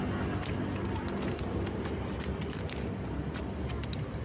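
A cast net being handled, with a scatter of short sharp clicks and ticks through the middle, over a low steady rumble.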